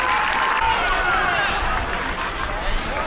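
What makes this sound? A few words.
crowd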